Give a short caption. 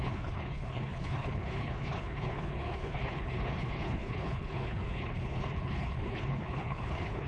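Wind rushing over the microphone of a camera on a road bike descending at speed: a steady, loud low rumble.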